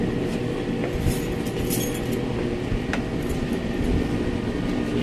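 Light clinks and rubbing of a Fiat Doblo's front door window glass being handled and worked into the door frame by gloved hands, a cluster of clinks about a second in and a single click a little past the middle, over a steady low hum.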